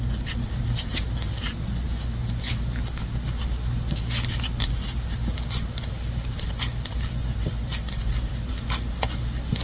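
Wooden knitting needles clicking softly as stitches are knitted, with yarn rubbing against them: faint, irregular ticks over a low steady room hum.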